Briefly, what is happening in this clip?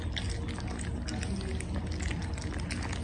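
A group of French Bulldog puppies lapping and slurping wet raw-food gruel from a bowl, a dense, continuous run of wet smacking clicks, over a steady low hum.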